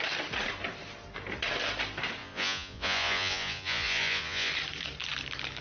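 Plastic packaging crinkling and rustling as it is handled, with small hard clicks and clinks from the bagged adhesive hooks and screws and the wire shelf parts.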